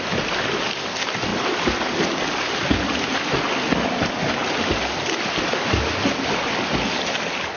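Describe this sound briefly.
Water sloshing and splashing with irregular low thuds.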